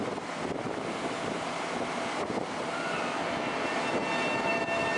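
Bombardier M7 electric multiple unit starting to pull out of a station: a steady rushing noise, and from about halfway in, the whine of its traction motors sets in as several steady high tones held together.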